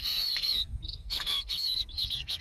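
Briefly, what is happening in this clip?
A flock of munias chirping continuously in a dense chorus of rapid, high chirps. It is a lure-call recording of the kind used to draw munias into trapping nets.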